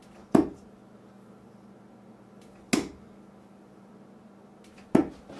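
Three 26-gram One80 Rowby John Rodrigues darts striking a bristle dartboard one after another, each a short sharp thud, a little over two seconds apart.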